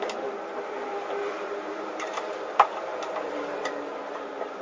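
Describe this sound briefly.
Scattered clicks and knocks of wooden cabinet doors and concealed cup hinges being handled.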